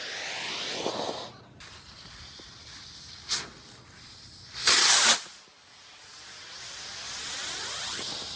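Jumbo firework rocket hissing as its charge burns, with a short louder blast about five seconds in; the hiss swells again and cuts off suddenly near the end.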